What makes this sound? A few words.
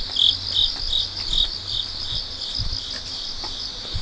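insects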